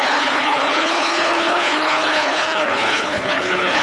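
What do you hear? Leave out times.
A pack of Sportsman turf-tire race cars lapping a dirt oval, one of them running a Honda CBR 600 motorcycle engine. Several high-revving engines sound at once at different pitches, each rising and falling as the cars go through the turns and down the straights.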